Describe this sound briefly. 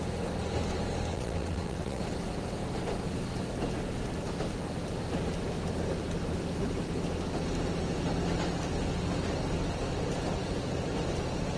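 Steady running noise heard inside a diesel railcar's cabin: a constant low engine drone over the rumble of wheels on the rails.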